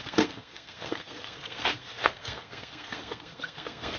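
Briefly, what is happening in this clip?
Handling noise from unpacking a small steel tent wood stove: a nylon carry bag rustling, with irregular metal clinks and knocks as the stove is lifted out and its folded legs and wire-ringed pins are worked loose.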